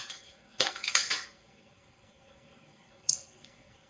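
Small plastic packet of beads crinkling and clicking as it is handled, in two short bouts within the first second and a half, then a single brief click about three seconds in.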